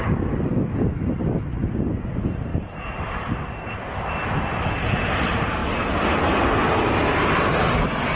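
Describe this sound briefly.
Embraer ERJ-145XR regional jet on final approach, its two rear-mounted Rolls-Royce AE3007 turbofans running with a steady rushing noise and a faint high whine.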